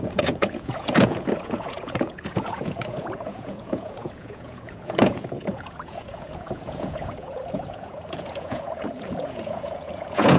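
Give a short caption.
Irregular clunks and knocks of a paddle and gear against the hull of a flat-bottomed fishing boat as it is pushed along with a paddle.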